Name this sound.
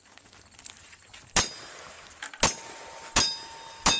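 revolver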